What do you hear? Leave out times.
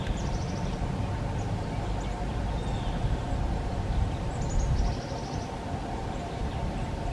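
Several short bird calls over a steady low rumble: a couple of quick high trills and a few falling chirps.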